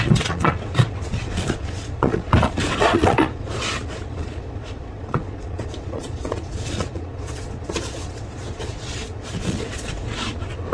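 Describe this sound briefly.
Hands handling paper and cardboard packaging: a paper shopping bag, a cardboard gift box and tissue paper rustling and crinkling.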